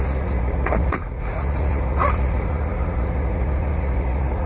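The Cummins 24-valve turbo diesel inline-six idling, a steady low hum heard from inside the cab. About a second in come a couple of sharp plastic clicks from the sun visor being moved.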